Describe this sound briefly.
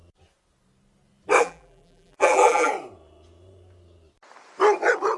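Siberian husky barking.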